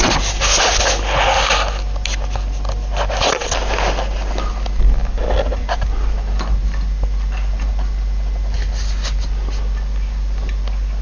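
Rustling and scraping of close handling, with a sharp click about three and a half seconds in, then fainter scattered scrapes. Under it runs a steady low hum from a Samsung WF9700N3W washing machine on its wool cycle.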